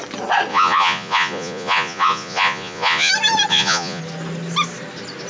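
A dog barking repeatedly in short, sharp barks, then a drawn-out wavering call about two and a half seconds in.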